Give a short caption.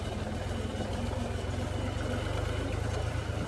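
New Holland tractor's diesel engine running steadily at low speed, heard up close from the driver's seat.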